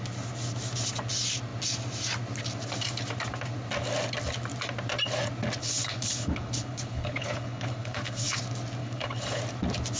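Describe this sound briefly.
Cardstock being handled and a handheld adhesive tape runner pressed and drawn along the paper, making irregular clicks, crackles and scrapes, with a steady low hum underneath.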